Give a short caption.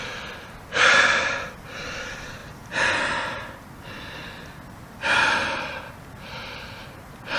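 A person breathing hard.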